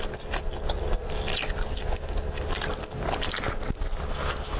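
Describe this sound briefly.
Close-miked eating: a person biting into and chewing grilled corn with meat, with many small wet clicks and crunches. A steady low hum runs underneath.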